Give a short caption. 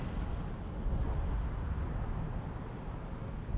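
Steady rumbling noise of road vehicles.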